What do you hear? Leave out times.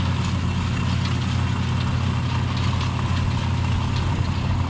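Engine of a corn harvesting machine running steadily as it cuts standing corn, a constant low hum with machinery clatter over it.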